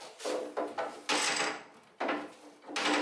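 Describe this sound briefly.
Rear tailgate of a 1973 VW Bay Window camper being handled and moved on its hinges as it is refitted.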